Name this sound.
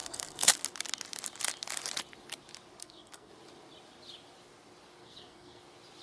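plastic packet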